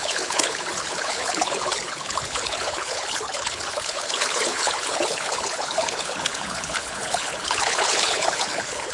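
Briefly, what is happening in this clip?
Steady rush of a fast-flowing, high river, with an elephant splashing as it wades through the water.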